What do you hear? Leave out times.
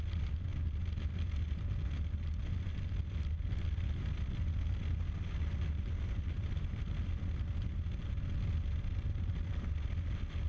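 Steady wind rush on the microphone over the drone of a motorcycle cruising at highway speed, with no gear changes or breaks.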